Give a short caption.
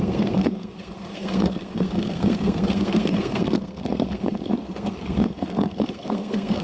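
Specialized Diverge gravel bike ridden over a rough, wet dirt trail. A steady droning hum and wind noise run under frequent rattles and knocks from the bumpy ground.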